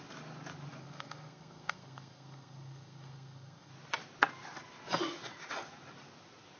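Carded die-cast toy trucks in plastic blister packs being handled: light plastic clicks and ticks, then a few sharper clicks and a short rustle of packaging about four to five and a half seconds in. A faint steady low hum underneath fades out about three and a half seconds in.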